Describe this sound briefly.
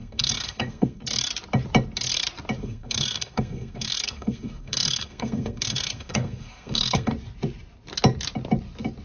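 Ratchet wrench clicking as it is swung back and forth to drive a spark plug home.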